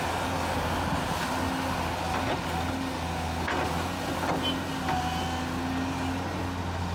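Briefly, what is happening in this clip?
Diesel engine of a Volvo crawler excavator running as a steady low hum while it digs and loads, with the loaded Shacman F2000 dump truck's diesel also running.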